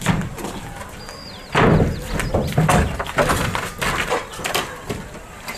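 Wooden shuttering planks knocking together as they are dropped and laid onto the timber formwork: one loud wooden clack about one and a half seconds in, then several lighter knocks.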